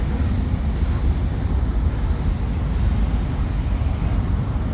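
Wind buffeting the phone's microphone: a steady, low, choppy rumble.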